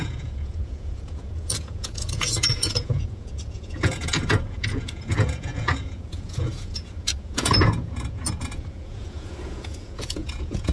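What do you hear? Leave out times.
Bottles, containers and a mesh tote being handled and set down on a wooden table and slatted shelf rack: scattered clicks, light knocks and rustling.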